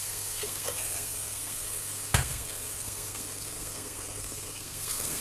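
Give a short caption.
Water poured from a jug into a pot of thick egusi soup.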